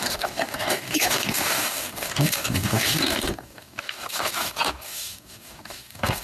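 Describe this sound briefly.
Small cardboard box being opened and a clear plastic blister tray slid out and handled.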